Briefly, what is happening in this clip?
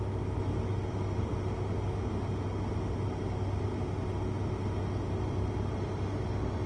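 ATR 72-600's twin turboprop engines and propellers droning steadily on approach, heard from inside the aircraft, with a strong low propeller hum.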